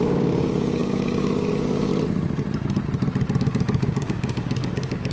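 Kawasaki Vulcan 400 Classic's V-twin engine, fitted with an aftermarket muffler, revving as the motorcycle pulls away. About two and a half seconds in it settles into a lower, fast pulsing beat from the exhaust.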